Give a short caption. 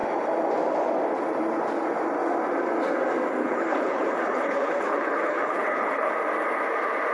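TTC Scarborough RT (Line 3) train running steadily along the track: continuous, even running noise with a faint steady hum.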